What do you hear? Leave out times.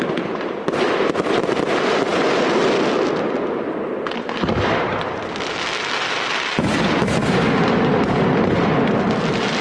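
Aerial fireworks display.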